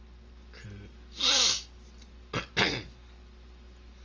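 A man's short non-speech vocal sounds: a sharp, breathy burst about one and a half seconds in, then two brief voiced bursts near the three-second mark.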